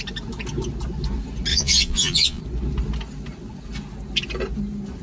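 Small parrots (budgerigars and lovebirds) feeding on chopped greens: many small pecking and nibbling clicks, with short, sharp high chirps about one and a half seconds in and again near the end.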